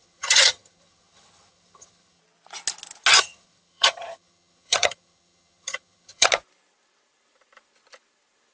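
Long steel bolts with nuts clinking against each other and knocking on a wooden workbench as they are handled and set down: a handful of sharp metallic clinks spread over several seconds.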